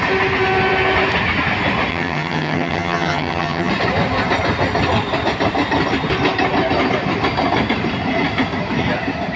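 Electric trains running side by side on parallel tracks, heard from the open window of one of them: a loud, steady rolling noise with fast clickety-clack as the wheels cross the rail joints.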